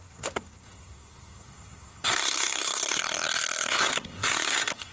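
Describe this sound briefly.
Cordless drill running a lag screw through a fence-rail end buckle into a wooden post: a few light clicks and taps.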